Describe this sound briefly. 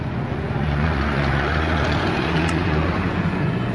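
Road traffic noise.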